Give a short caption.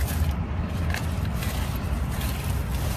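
Strong wind buffeting the microphone as a steady low rumble, with a few brief rustles and clicks from the greenhouse's reinforced plastic cover being handled.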